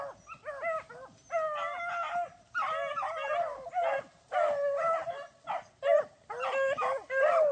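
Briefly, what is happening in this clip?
A pack of beagles baying together, many voices overlapping in short yelps and drawn-out bawls with no let-up: hounds giving tongue as they work a scent line through brush.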